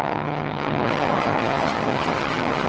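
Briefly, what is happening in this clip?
Sukhoi Su-22M4 jet flying past close.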